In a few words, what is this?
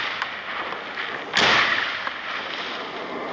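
shotgun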